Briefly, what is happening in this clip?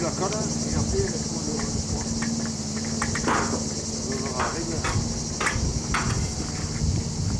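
A steady, high-pitched chorus of insects buzzing, broken by a few sharp knocks of masonry work as concrete blocks and a timber board are handled and set on a block wall.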